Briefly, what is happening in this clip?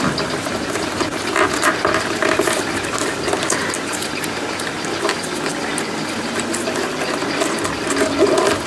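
Light rustling and scattered small clicks of rolled newspaper tubes being handled, shifted against one another and set into a perforated metal strip.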